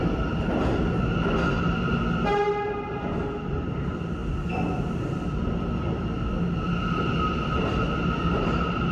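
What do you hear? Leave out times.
R179 subway train running along the station platform: a continuous rumble of wheels on rail with a steady high whine.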